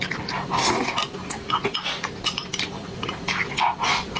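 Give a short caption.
Close-miked eating sounds: chewing and smacking mouthfuls of rice, with chopsticks clicking and scraping against a glass bowl in repeated clusters.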